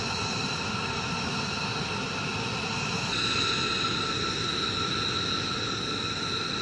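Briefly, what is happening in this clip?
B-2 Spirit bomber's jet engines idling on the ground: a steady rush with several high whistling tones.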